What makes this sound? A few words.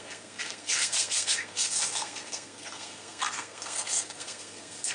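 dish greasing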